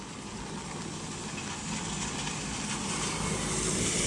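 A motor vehicle approaching on a wet road, its engine rumble and tyre hiss growing steadily louder.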